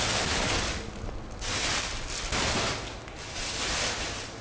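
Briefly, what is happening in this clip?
Clear plastic bags crinkling and rustling in irregular bursts as shoes wrapped in them are rummaged through and pulled out.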